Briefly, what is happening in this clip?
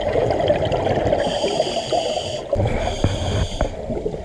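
Scuba breathing heard underwater: a continuous muffled, bubbling rumble of exhaled air from a regulator.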